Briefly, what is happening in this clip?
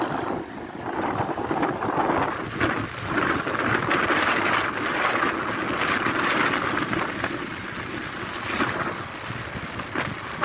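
Wind rushing over the microphone of a moving motorcycle, mixed with the bike's running and road noise.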